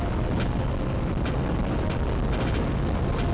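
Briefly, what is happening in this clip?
Motorcycle running steadily at road speed, with wind rushing over the microphone.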